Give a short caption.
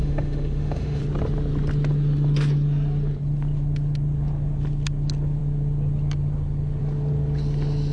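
Fishing boat's engine running with a steady low hum, with scattered clicks and knocks.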